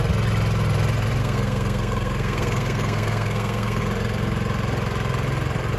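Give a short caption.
Single-cylinder engine of a two-wheel walking tractor running steadily as it pulls a trailer piled with hay bales.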